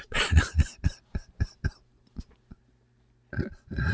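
A man's voice in halting, mumbled fragments, broken by short sharp clicks, with a near-silent pause of about a second and a half before he starts again.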